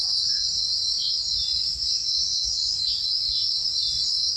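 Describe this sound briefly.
Steady, high-pitched insect chorus that runs on without a break.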